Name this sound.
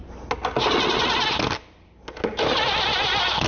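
impact driver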